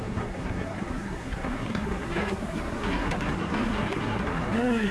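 Wind buffeting a helmet-mounted microphone over the steady running of a Honda CBR250RR's parallel-twin engine cruising at about 50 km/h.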